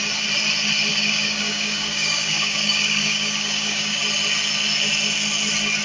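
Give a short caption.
Electric cotton candy machine running steadily, its motor spinning the cast-iron heating head with a constant hum and a hissing whir above it, as sugar floss is spun out and wound onto a stick.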